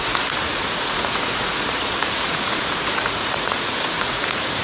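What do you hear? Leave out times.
Steady rain falling on a river's surface, with scattered single drops ticking close by.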